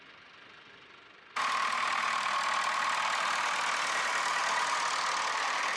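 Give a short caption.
Vintage Nuffield tractor engine running steadily under load while pulling a plough, heard close. The sound is broken by edit cuts.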